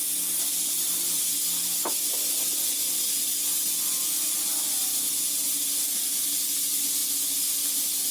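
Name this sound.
metal part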